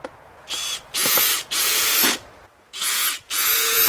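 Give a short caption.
Cordless drill-driver working into wooden deck planks in stop-start bursts, each spinning up with a rising whine.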